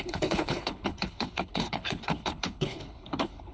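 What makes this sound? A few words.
hand tool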